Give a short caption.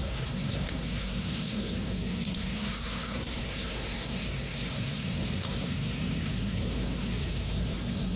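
Meat sizzling on a large charcoal grill.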